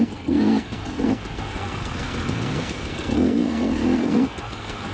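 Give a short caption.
2019 KTM 300 XC-W TPI's fuel-injected two-stroke single-cylinder engine being ridden on a dirt trail, its pitch rising and falling over and over as the throttle is worked, with several short drops where the throttle is closed.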